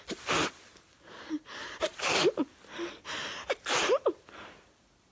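A woman sneezing three times in a row, each loud sneeze led by a quick breath in, partway through a sneezing fit.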